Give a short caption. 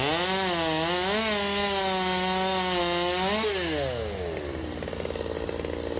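Gasoline chainsaw cutting tree limbs. The engine revs up into a cut and sags a little in pitch under load.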